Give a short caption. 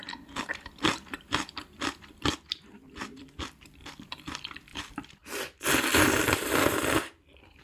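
Close-miked crunching and chewing of whole green chili peppers coated in red chili seasoning: a steady run of crisp crackles and clicks.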